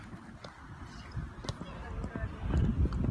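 Scattered sharp knocks and taps of a football being kicked and players running on artificial turf, with a low rumble building up near the end.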